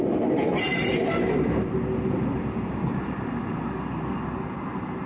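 The rear Class 43 power car of a top-and-tailed test train going past, its engine and wheels loud with a few steady tones for about the first two seconds. The train then recedes, its rumble fading steadily.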